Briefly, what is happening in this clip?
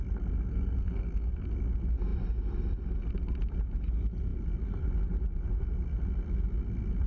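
Steady wind rumble on the microphone of a bike-mounted action camera riding along a gravel track. Under it are the hiss of tyres on gravel and faint scattered rattles from the bike.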